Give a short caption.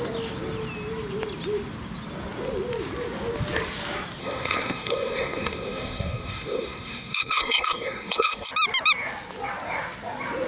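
Squeaker in a plush dog toy being chewed by a puppy.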